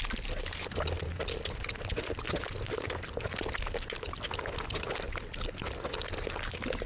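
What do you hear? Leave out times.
Close-miked wet chewing and lip-smacking of saucy fried rice eaten by hand, with squelches of fingers mixing the gravy-soaked rice: a dense, continuous run of small clicks and squishes.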